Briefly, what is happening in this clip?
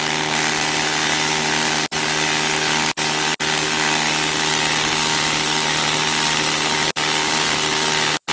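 Milwaukee M18 2853-20 impact driver, fitted with a half-inch anvil, hammering continuously as it drives a 10-inch lag screw into a wood round, a hard-going drive under heavy load.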